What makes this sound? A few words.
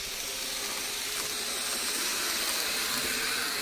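model train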